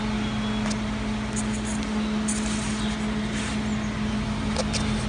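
A steady mechanical hum with a constant low tone, and a few faint light clicks as the metal snail is handled on a towel.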